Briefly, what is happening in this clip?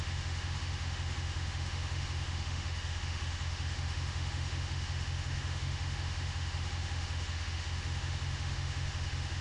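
A small fishing boat's motor running steadily at an even speed, with a deep low hum and no change in pitch.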